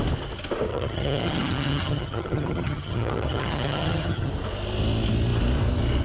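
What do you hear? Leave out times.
Motorcycle engine riding off-road, its revs rising and falling several times as the throttle is opened and closed.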